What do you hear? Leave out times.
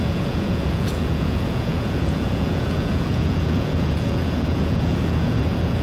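Strong wind buffeting the microphone: a steady, gusting low rumble.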